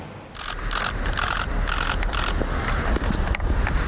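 Outdoor location sound: a steady low wind rumble on the microphone, starting about half a second in, with short scuffing or rustling noises about every half second.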